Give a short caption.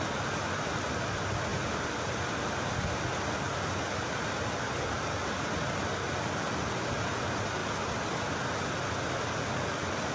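A steady, even hiss that does not change, with no distinct events standing out above it.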